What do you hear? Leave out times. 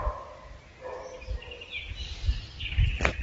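Roe deer barking.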